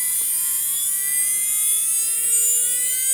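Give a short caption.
TOMIX M-9 N-gauge model-train motor, fitted with a swapped rotor, running on test.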